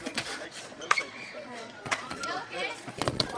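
Several people talking and chanting over one another, with a few sharp knocks of skateboards on concrete.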